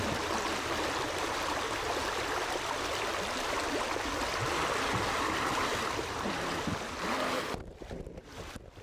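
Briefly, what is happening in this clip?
Creek water rushing steadily over a shallow rocky riffle.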